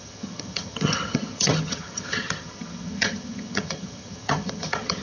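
Plastic opening pick clicking and scraping against the edge of an iPhone 6S as its display is pried at with a suction cup, about five sharp clicks with brief scrapes between them; the screen does not give.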